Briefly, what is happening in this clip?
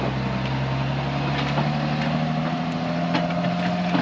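Bell 4206D tractor's diesel engine running as it drives off carrying the raised tile plow.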